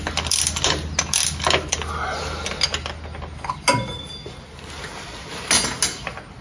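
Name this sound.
ratchet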